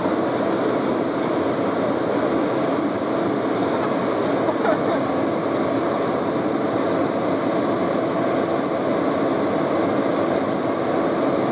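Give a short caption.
Steady rushing background noise, even in level throughout.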